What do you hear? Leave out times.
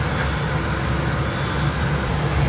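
Gas stove burner running under a saucepan of chai at the boil.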